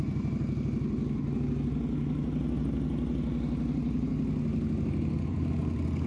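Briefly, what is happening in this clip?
Indian Scout Bobber's 1133cc V-twin engine idling steadily after a cold start, with a deep, even exhaust note.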